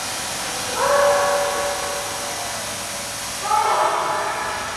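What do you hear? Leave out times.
Steady hiss of water spraying and splashing.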